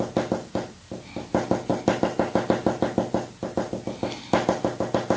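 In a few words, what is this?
coloured pencil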